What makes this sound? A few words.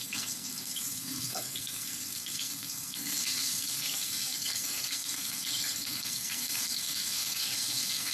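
frying food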